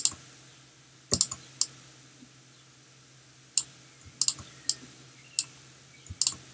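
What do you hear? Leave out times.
Computer mouse clicking at an irregular pace, short sharp clicks often in quick pairs.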